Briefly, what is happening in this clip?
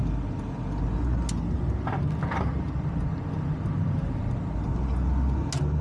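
Car driving along a city road.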